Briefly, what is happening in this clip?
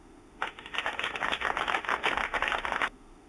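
Computer keyboard typing.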